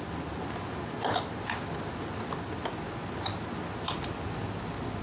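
A few scattered, sharp clicks from a computer mouse and keyboard over faint microphone hiss, the loudest a little over a second in.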